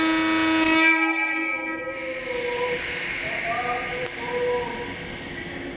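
JR 185 series electric train sounding its loud horn in one long, steady, many-toned blast as a departure warning; it stops about a second in. A steady hiss follows.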